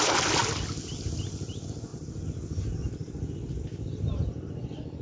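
A cast net landing on pond water: one loud splash from the net and its weighted rim, lasting under a second, just after the start. A low steady rumble follows.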